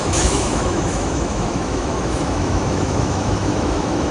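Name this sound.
floodwater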